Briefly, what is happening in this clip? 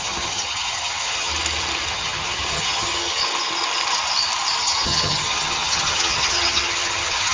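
Batter for an encytus, a Roman fritter, sizzling steadily with a fine crackle as it trickles from a funnel into hot oil in a frying pan.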